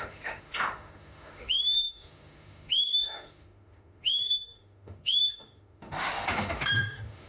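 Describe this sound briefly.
African grey parrot calling: short clicks and squawks.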